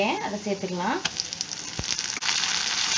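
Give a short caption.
Chopped tomatoes tipped into hot oil with frying onions in a clay pot: a scatter of small spattering crackles.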